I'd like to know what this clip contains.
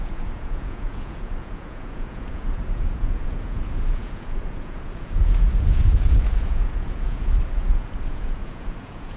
Soundscapes > Nature
The sound of electrical lines during a heavy rainstorm one evening in Manzanita, Oregon along the main drag. No real sounds of cars passing by or chatter, but a lot of wind.